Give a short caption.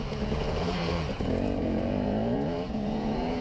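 Dirt bike engine being ridden hard, its pitch rising and falling again and again with the throttle.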